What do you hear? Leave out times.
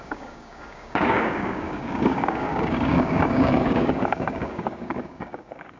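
Skateboard wheels rolling over rough pavement and paving-slab joints, a gritty rumble with rapid clacks and rattles, recorded up close on a camcorder microphone.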